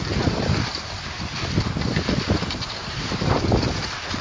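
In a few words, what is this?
wind noise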